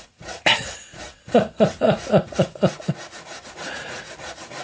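A cloth rubbed back and forth over paper to clear a patch of still-sticky Tippex correction fluid. It runs as repeated strokes, with a run of about six short squeaking strokes in the middle that each drop in pitch, then faster, steadier rubbing.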